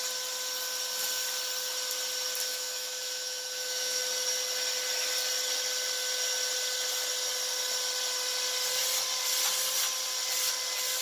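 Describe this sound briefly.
Vacuum cleaner running with a steady whine while its hose nozzle sucks accumulated dust and dirt out of the inside of a coffee roaster.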